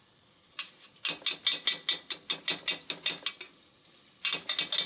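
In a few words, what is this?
spoon and pot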